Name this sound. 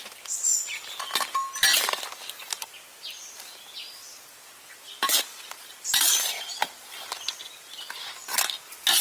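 wok and spatula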